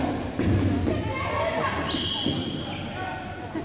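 Rubber dodgeballs bouncing and thudding on a hardwood gym floor, with players shouting in a large echoing hall. A high steady tone starts about two seconds in and lasts about a second.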